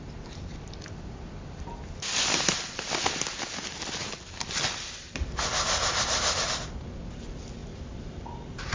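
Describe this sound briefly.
Gloved hands coating pork cutlets in panko breadcrumbs in a stainless steel tray: irregular bursts of dry rustling and rubbing.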